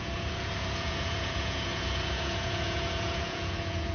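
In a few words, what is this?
car engine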